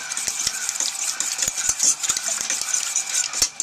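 Fork beating raw eggs in a metal pot: a wet swishing stir with irregular clinks of the fork against the pot, two or three a second, the loudest about three and a half seconds in.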